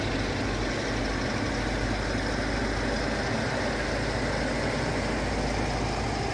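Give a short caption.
Two Class 47 diesel locomotives' Sulzer twin-bank 12-cylinder engines running as the train pulls slowly away.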